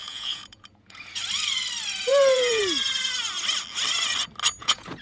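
Spinning reel's drag buzzing as a hooked blacktip shark pulls line off. It starts about a second in and falls in pitch as the run slows. A few sharp clicks come near the end.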